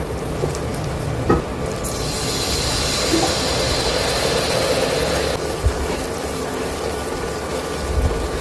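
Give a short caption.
Onions sizzling as they fry in oil in a pot, stirred with a wooden spatula.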